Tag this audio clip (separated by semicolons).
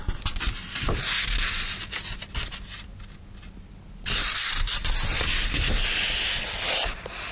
books; turning-pages; turn; turning; flip; page; flick; magazine; ASMR; pages; reading; newspaper; book; read; paper; flipping